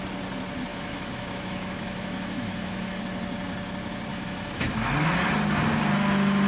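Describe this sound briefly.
Freightliner Labrie split-body garbage truck with its diesel engine idling.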